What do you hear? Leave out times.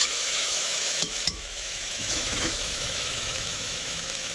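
Sliced onions sizzling steadily in a hot cast iron cauldron on a wood stove, with frequent scrapes and clicks of tongs and a spatula stirring them against the pot. A low rumble runs underneath for much of the time.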